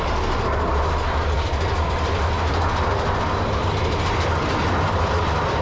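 Mine-train roller coaster cars running along the track through a tunnel, a steady loud rumble of wheels on rail.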